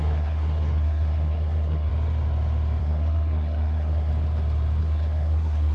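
John Deere 4020 tractor's six-cylinder engine running at a steady, deep drone while pulling a six-row corn planter under load.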